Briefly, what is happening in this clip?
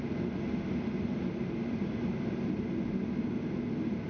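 Steady low cabin noise of a Boeing 737-800 taxiing after landing, its CFM56 jet engines running near idle.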